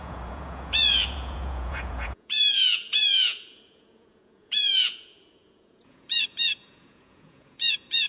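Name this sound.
blue jay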